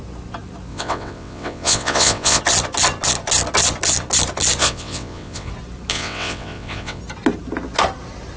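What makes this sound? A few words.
screwdriver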